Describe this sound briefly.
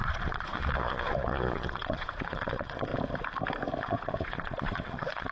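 Water sloshing and gurgling around a GoPro camera held by a snorkeller in the water, a muffled wash of noise that swells and ebbs in uneven surges as the swimmer moves.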